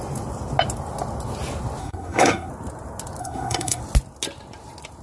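A few scattered sharp knocks and pops over a faint steady low background: the loudest, a short ringing clink, about half a second in, a slightly longer crack about two seconds in, and a few quicker clicks near the end.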